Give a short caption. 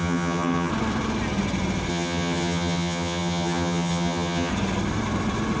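Truck engine idling with a steady, even hum, as the engine of the truck-mounted crane unloading concrete posts.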